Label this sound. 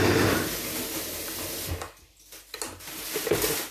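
blender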